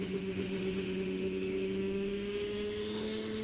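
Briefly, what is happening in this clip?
Turbocharged diesel engine of a smoker-class pulling tractor running hard as it pulls the sled.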